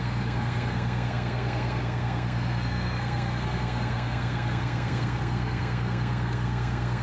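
Steady low mechanical hum with a slight regular pulse, unchanging throughout, like a machine or engine running.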